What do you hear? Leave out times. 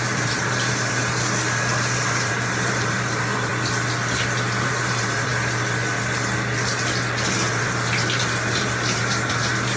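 Water spraying steadily from a handheld shower head onto a dog in a bathtub, with a constant low hum underneath.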